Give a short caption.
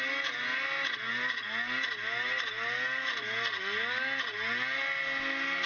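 Snowmobile engine running hard up a steep snow chute, its pitch repeatedly dipping and climbing again as the throttle is worked.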